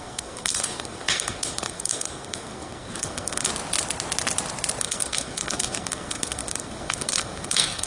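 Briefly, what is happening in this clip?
Wood campfire crackling, with irregular sharp pops and snaps that throw sparks.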